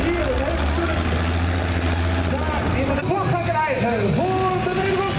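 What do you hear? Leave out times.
Modified pulling tractor with several engines pulling a weight-transfer sled at full throttle.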